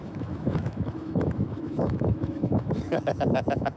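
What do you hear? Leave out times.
Quick footsteps of a person running on a concrete sidewalk, a rapid patter of knocks.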